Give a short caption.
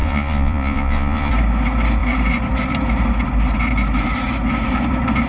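Off-road vehicle engine running steadily while riding a dirt trail, with a heavy low rumble underneath.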